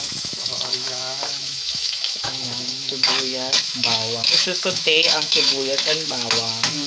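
Chopped onion and garlic sizzling in oil in a stainless steel wok, stirred with a metal spatula. The spatula scrapes and clinks against the pan over and over, above a steady sizzle.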